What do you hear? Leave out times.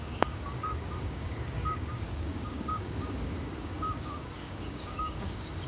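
Several common midwife toads calling.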